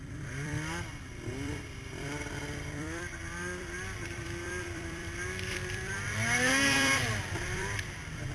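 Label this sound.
snowmobile engine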